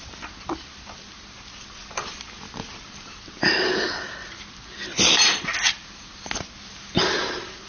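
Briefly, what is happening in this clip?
Handling noise from a heavy treadmill motor being shifted on its mount.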